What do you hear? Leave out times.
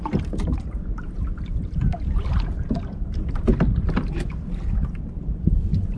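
Steady low rumble of wind on the microphone and water against a small outrigger canoe, with many small, irregular knocks and clicks as fish and gear are handled in the boat.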